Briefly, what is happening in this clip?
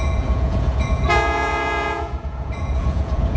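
Diesel locomotive engine running steadily under the cab platform while the train rolls.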